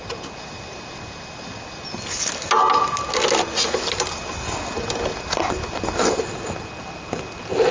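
Handling noise inside an opened amplifier chassis: a sharp click at the start, then from about two seconds in irregular taps, knocks and rustling as a hand and the camera brush the wiring and toroidal transformer, with a short squeak about two and a half seconds in.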